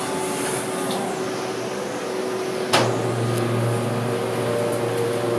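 Montgomery KONE hydraulic elevator running. About two and a half seconds in there is a sharp clunk as the car starts to rise, then a steady low hum with several steady tones from the hydraulic pump motor driving the car up.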